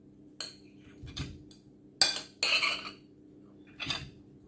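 Metal spoon scraping and clinking against a ceramic plate as canned fruit cocktail is pushed off it into a glass bowl: about five short scrapes, the loudest a little past two seconds in.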